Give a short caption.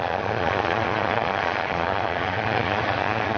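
Westland Sea King helicopter hovering: loud, steady turbine and rotor noise with a low hum underneath.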